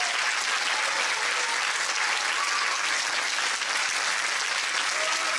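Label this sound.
audience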